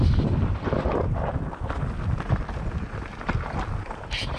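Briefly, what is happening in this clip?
Mountain bike riding fast over a rough dirt trail: wind rushing on the microphone, tyres rolling over dirt and stones, and frequent irregular rattles and knocks from the bike over the bumps.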